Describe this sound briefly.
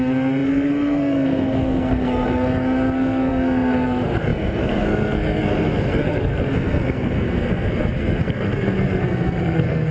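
1997 Arctic Cat ZR 440 snowmobile's two-stroke twin engine running under way, its pitch rising and falling with the throttle over a steady rushing noise.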